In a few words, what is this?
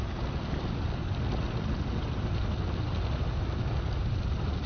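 wind noise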